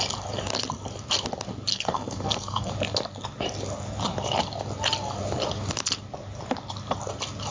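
Close-miked chewing of fried fish, rice and raw vegetables, with many sharp crunches and wet mouth clicks following one another without a break.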